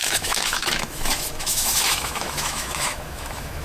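Packaging rustling and crinkling as it is handled, loudest in the first second or so, then fainter.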